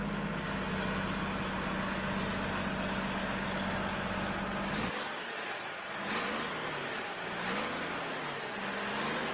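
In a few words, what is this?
diesel engine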